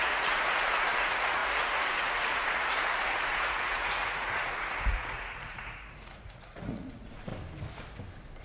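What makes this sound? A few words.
applause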